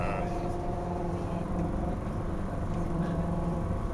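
City bus engine running with a steady hum and a low rumble, heard from inside the passenger cabin.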